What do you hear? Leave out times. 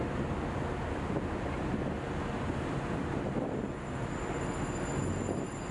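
Steady heavy machinery din from a self-unloading freighter while its conveyor boom swings: a dense rumble over a low hum.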